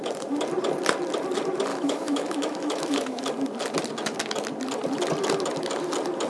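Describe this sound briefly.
Electric domestic sewing machine stitching a patchwork seam through cotton quilting fabric: a steady run of rapid needle strokes over the motor's hum. It runs smoothly, with no clunking, after being re-threaded and having its bobbin checked.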